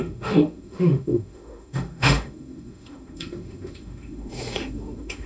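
Close-up eating sounds from a man eating galbitang (beef rib soup): short muffled mouth noises and chewing, a sharp clink of chopsticks on a ceramic bowl about two seconds in, then slurping from the bowl near the end.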